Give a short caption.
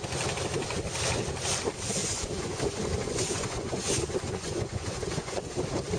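A river boat's engine running steadily, heard on board, with wind gusting on the microphone.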